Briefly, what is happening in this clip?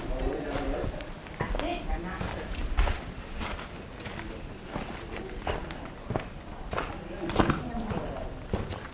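Footsteps on loose rock rubble, an irregular run of knocks and scrapes underfoot, with faint voices talking further off.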